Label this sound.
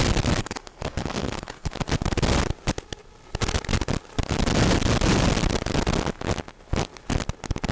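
radio static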